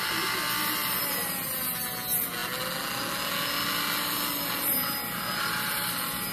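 Dremel MultiPro rotary tool running steadily with a small grinding stone, grinding down a macaw's toenails. Its motor whine wavers slightly in pitch as the stone is worked against the nail.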